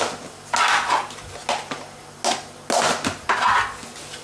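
Plastic lids being handled and pressed onto plastic meal-prep containers: about six sharp clicks and clatters, spread across the few seconds.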